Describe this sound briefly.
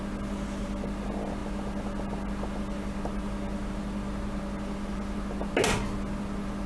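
Steady low electrical hum of bench equipment.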